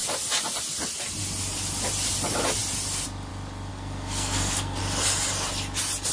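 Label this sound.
motor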